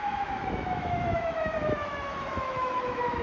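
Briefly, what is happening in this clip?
Japanese police car siren wailing.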